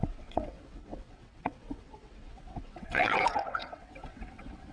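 Water heard from an underwater camera: scattered short clicks and knocks, then a burst of splashing about three seconds in as a hooked Eastern freshwater cod thrashes at the surface.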